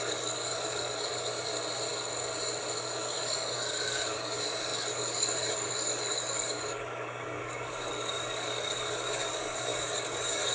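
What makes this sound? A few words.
metal scraping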